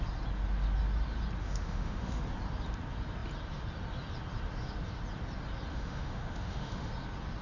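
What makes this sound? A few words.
car interior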